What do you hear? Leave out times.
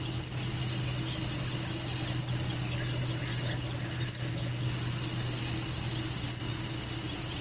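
Red avadavat (strawberry finch) calling.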